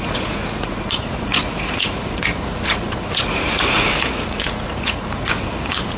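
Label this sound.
chewing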